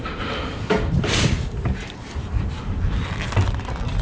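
A few scattered clicks and knocks over a low rumble, from a car wheel and tyre being handled and fitted at the wheel well.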